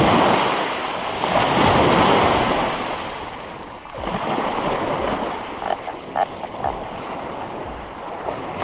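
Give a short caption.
Small surf breaking and washing up a sandy beach, rising and falling in several surges, with wind on the microphone.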